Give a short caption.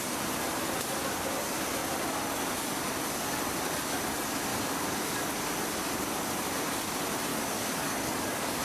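PE protective film coating machine running: a steady rushing noise with a faint hum under it.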